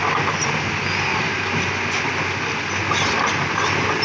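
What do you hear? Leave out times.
Kobelco SK200-8 excavator travelling on its steel crawler tracks: the Hino four-cylinder diesel runs steadily under a continuous clanking of the track links and rollers, with a squeak from the undercarriage later on.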